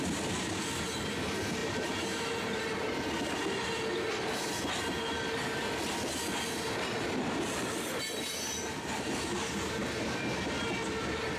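Covered hopper cars of a grain train rolling past close by: a loud, steady rumble of steel wheels on rail, with a thin, steady wheel squeal over it.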